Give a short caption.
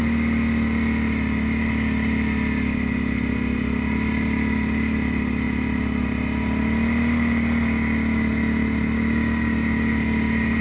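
ATV engine running under way at a steady pace, its pitch wavering with the throttle.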